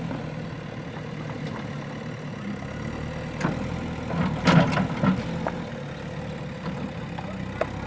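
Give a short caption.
JCB backhoe loader's diesel engine running steadily as the machine drives on sand.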